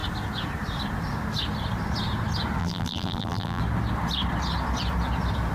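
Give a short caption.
House sparrows chirping, many short repeated chirps coming in quick runs throughout, over a low steady rumble.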